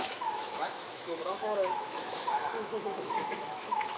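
Macaque mother and nursing infant giving short, soft squeaky calls, several a second, each rising and then falling in pitch. A steady high insect buzz runs underneath.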